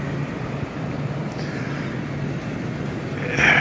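Small Generac portable inverter generator running steadily, a low even hum under outdoor background noise.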